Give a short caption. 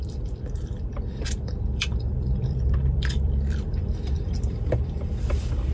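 Person chewing and biting chicken wings close to the microphone, with scattered small clicks.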